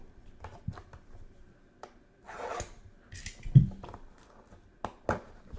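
Plastic shrink-wrap being cut and torn off a cardboard trading-card box: a tearing rustle of plastic a few seconds in, scattered clicks and taps of fingers and a cutter on the box, and one dull thump just before the four-second mark.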